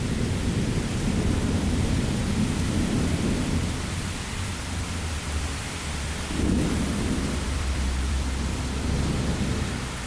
Eastside, Milwaukee, WI, USA - thunderstorm
Rainy, windy, rolling thunder, much traffic on wet pavement.